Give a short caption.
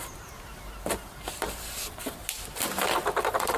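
Riding boot heels and soles stepping and pressing down on a flat bar with small round pieces fixed to it, on a plywood board: scattered sharp clicks and cracks, with bursts of crackling and scraping as pieces snap off and skitter across the wood.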